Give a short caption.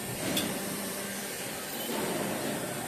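Plastic injection moulding machine running a food-container lid mould.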